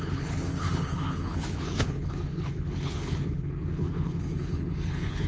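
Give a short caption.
Steady low hum of an idling engine, with scattered short scuffs and clicks of footsteps as the camera is walked along.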